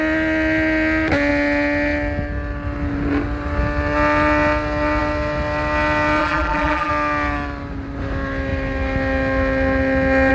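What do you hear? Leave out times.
BMW S1000RR inline-four engine pulling at high, steady revs under way, over a low rumble of wind.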